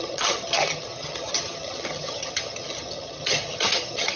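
Books and packaging being handled: a handful of separate sharp taps and clicks, two about half a second in and a few more close together near the end.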